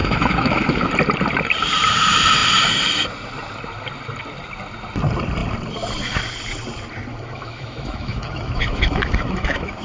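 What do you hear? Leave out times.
Scuba diver breathing through a demand regulator, heard underwater.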